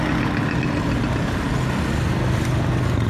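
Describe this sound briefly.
Street background noise: a steady hum of road traffic and vehicle engines.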